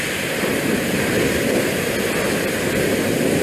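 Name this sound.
wind and waves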